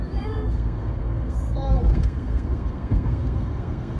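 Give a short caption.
Steady low road and engine rumble inside a moving car.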